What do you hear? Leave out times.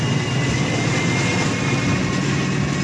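Motor vehicle running with steady road noise, heard while riding through a street.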